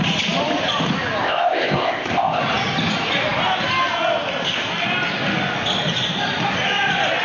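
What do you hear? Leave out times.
Live basketball game in a large gym: crowd and player voices chattering and calling out, with a basketball bouncing on a hardwood court and a few sharp impacts, echoing in the hall.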